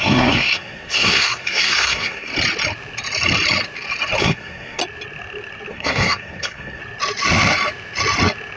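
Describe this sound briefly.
Wood lathe spinning a wooden spindle with a steady whine.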